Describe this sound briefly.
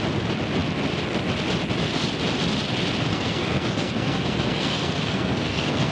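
Wind buffeting the camera microphone: a loud, steady low rumble.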